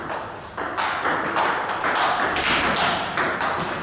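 Table tennis balls clicking off rackets and the table in a fast rally, several sharp ticks a second.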